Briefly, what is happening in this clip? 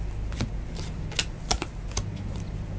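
A hand-held stack of 2019 Bowman baseball trading cards being flipped through one card at a time, the card stock giving irregular light clicks and flicks. A low steady hum runs underneath.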